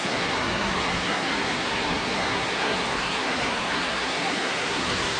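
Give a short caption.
Waterfall spilling down a limestone rock face and splashing into the pool below.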